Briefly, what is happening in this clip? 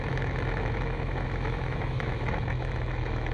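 Motorcycle engine running at low town speed, its note shifting up and down a few times, under a steady rush of wind noise over the microphone.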